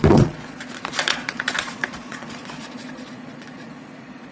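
Hands handling a tarot deck's paper and cellophane packaging on a table: a loud thump near the start, then light clicking and crinkling rustles that die away after about two seconds, over a faint steady hum.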